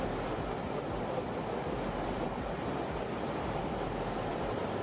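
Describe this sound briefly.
Steady rush of a mountain stream's water running over rocks, an even, unbroken noise, the stream running high after days of heavy rain.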